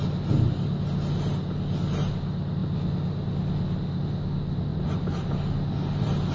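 Graphite pencil sketching on paper: light scratchy strokes in two spells, with a soft bump a little under half a second in. A steady low hum runs underneath.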